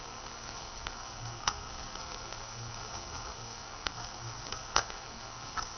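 An iPod's case being pried apart by hand with a plastic pry tool: about five sharp clicks, a second or two apart, the loudest about four and a half seconds in, over a steady hiss and low hum.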